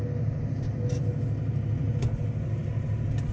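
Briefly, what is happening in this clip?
Blue New Holland tractor's diesel engine running steadily under load while pulling a reversible plough, heard from inside the cab.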